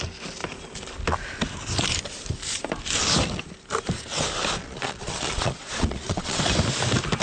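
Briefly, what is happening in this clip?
Trash being rummaged with a grabber tool: plastic bags crinkling and rustling, with knocks and clatter of items being shifted.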